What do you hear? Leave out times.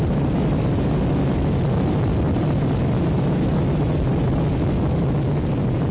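Jet airliner's turbofan engines and airframe heard inside the cabin during the landing roll.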